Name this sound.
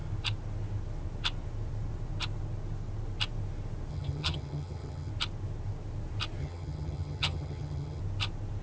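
clock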